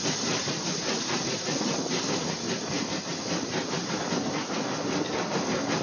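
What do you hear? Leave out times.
A steam locomotive hauling its train, heard close from the leading carriage: fast exhaust beats and wheels on rail under a constant rush of hiss.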